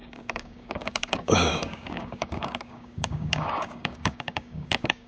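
Handling noise from a phone camera being moved about and set down: an irregular run of small taps, knocks and rubbing against the phone.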